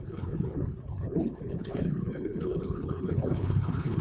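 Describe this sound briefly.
Hero Splendor Plus motorcycle's small single-cylinder four-stroke engine running as the bike rides along at low town speed.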